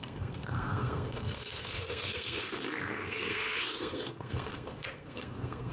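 Close-miked crunching and chewing of a candy apple: teeth cracking through its hard red candy shell into the apple beneath, hard enough that it is messing up her teeth.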